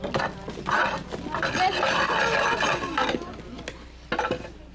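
A metal hand tool scraping and clinking against the clay and brick at the opening of a wood-fired kiln. The scraping is dense for a couple of seconds, then gives way to a few scattered knocks.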